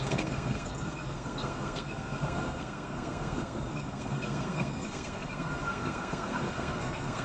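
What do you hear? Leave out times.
Steady drone of a coach bus cruising at highway speed, heard inside the cabin at the front: engine hum mixed with tyre and road noise.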